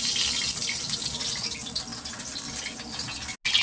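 Cooking oil pouring in a thin stream into an empty iron kadhai, a steady gushing trickle. The sound cuts out for an instant a little before the end.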